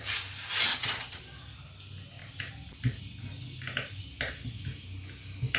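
Small handling sounds as a ceiling fan's capacitor, wires and plastic connector are fitted onto the motor: a rustle in the first second or so, then a few scattered light clicks.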